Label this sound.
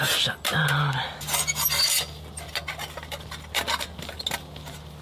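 camp stove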